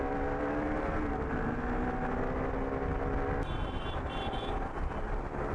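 Motorcycle engine running under load at road speed, its note climbing with a gear change about a second in, over heavy wind rush. A vehicle horn sounds twice in quick succession a little past the middle.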